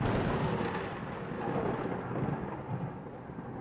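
A sudden crack of thunder just after the start, followed by a rumble that slowly fades over about three seconds.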